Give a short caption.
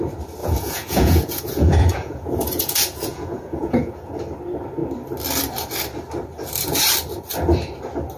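Knife scraping and cutting the hard rind off a piece of sugarcane: irregular short scraping strokes and clicks, with a few dull knocks.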